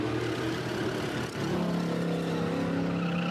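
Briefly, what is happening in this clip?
Street stock race cars running at speed around a short oval.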